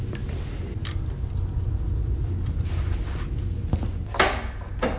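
Clicks and clinks of parts and tools being handled on a riding-mower engine, with one sharp metallic clank near the end, over a steady low rumble.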